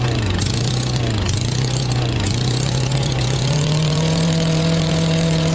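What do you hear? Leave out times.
Small single-cylinder push-mower engine running while starting fluid is sprayed into its carburetor intake.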